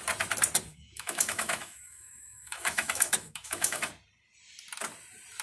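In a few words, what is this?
cassette deck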